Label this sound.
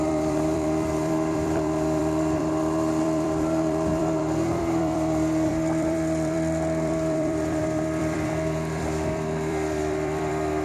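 speedboat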